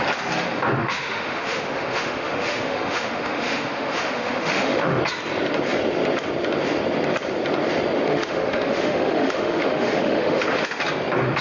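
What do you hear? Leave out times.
Old Tangye stationary engine running, its valve gear clicking in a steady rapid rhythm.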